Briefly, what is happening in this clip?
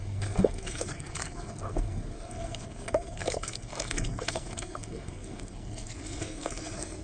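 Hands stirring and squeezing wet cement slurry in a plastic tub, making dense, irregular wet splashes.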